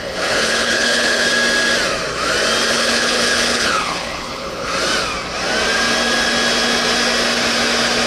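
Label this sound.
hair dryer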